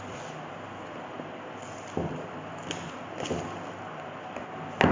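Cardboard phone box and its torn plastic shrink wrap being handled, with the outer sleeve slid off: a few sharp crinkles and clicks from about two seconds in, and a louder crackling knock near the end, over a steady low hum.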